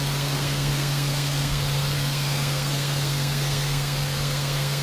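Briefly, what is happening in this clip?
Kärcher K4 electric pressure washer running under load with a steady hum while a snow foam lance sprays a continuous hissing jet of foam onto the car.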